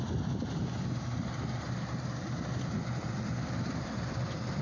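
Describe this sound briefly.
New Holland combine harvester running steadily while cutting wheat, its engine and threshing machinery making a continuous low hum under a steady rushing noise.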